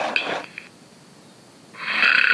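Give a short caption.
Big Hugs Elmo plush toy playing recorded snoring from its built-in speaker in its sleepy mode.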